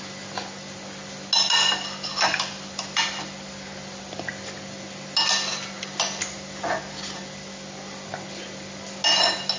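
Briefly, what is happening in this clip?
A metal spoon and a stone pestle clinking and knocking against a stone mortar (cobek) and a plate, while eggplant is mashed into chili sambal. The clinks and knocks come singly and unevenly, some sharp and bright, others duller, over a faint steady hum.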